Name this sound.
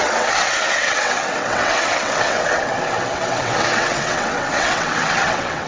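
skateboard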